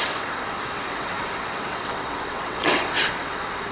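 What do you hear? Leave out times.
Kitchen knife cutting through cucumber and striking a plastic cutting board.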